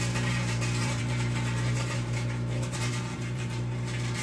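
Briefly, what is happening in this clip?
Microwave oven running with a steady electrical hum while thin copper wire inside arcs and burns, a crackling, fizzing noise over the hum.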